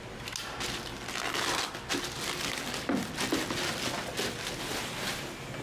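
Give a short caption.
Clear plastic wrapping crinkling and rustling as it is pulled off a boxed electric pressure washer, with a few sharp knocks as the unit is handled.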